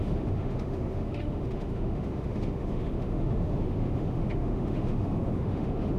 M/S microphones and two hydrophones in the river. The rattling sound is from stones in the river.
Limburg, Nederland, 26 January 2022, ~12:00